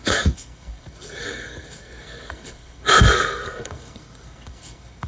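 A man breathing close to a phone's microphone: a short breath just after the start, a faint exhale, then a louder breath or sigh about three seconds in that bumps the mic and fades away.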